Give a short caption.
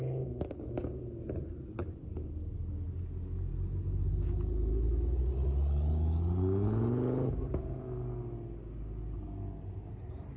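Ford Sierra Sapphire's engine revved hard several times as the car pulls away, its pitch rising and falling with each rev.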